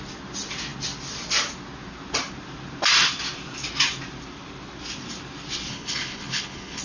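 Scattered short rustles and clicks, with one louder rustle about two and a half seconds in.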